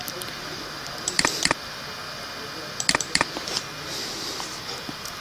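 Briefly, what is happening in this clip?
Computer mouse clicks.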